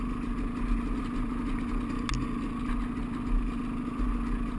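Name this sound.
dirt bike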